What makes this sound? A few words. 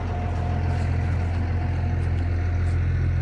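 bus engine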